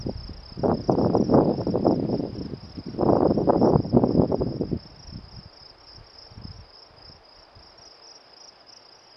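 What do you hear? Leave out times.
A steady, high insect trill, finely pulsing, runs throughout.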